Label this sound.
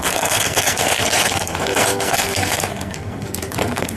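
snack packet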